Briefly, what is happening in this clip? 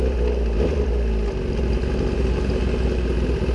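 Kawasaki sportbike engine through an SC-Project aftermarket exhaust, heard up close from the bike.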